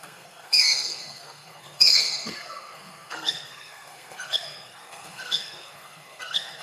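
Young macaque crying: two loud, high-pitched cries falling in pitch, about a second apart, then four shorter, fainter cries at about one a second.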